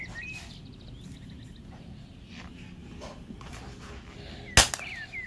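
A single sharp metallic click near the end as the steel combination pliers are handled. Birds chirp in the background at the start and again near the end, over a steady low background hum.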